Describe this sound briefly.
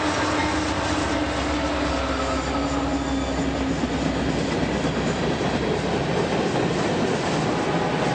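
Freight train passing with the steady rumble and clatter of cars on the rails.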